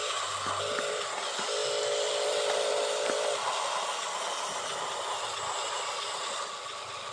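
Electric motor and gears of a radio-controlled dump truck whining in stop-start stretches as it drives, over a steady hiss, with a few light clicks near the end.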